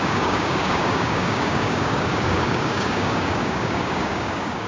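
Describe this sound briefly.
Rough winter surf of the Sea of Japan breaking and churning among rocks.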